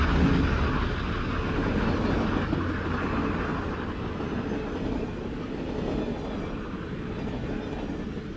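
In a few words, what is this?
steam train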